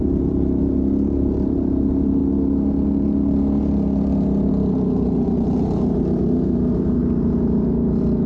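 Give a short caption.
Off-road vehicle engine running loud at a steady, fairly even throttle.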